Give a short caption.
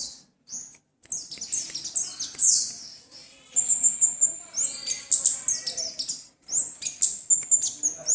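A caged orange-headed thrush singing.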